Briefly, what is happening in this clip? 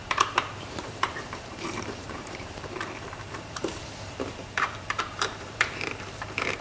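Irregular small clicks and taps as screws are worked into the plastic bezel of a motorcycle headlight guard.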